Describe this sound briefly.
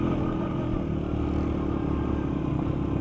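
Sport quad (ATV) engine running under throttle while riding across sand, its pitch rising and falling with the throttle.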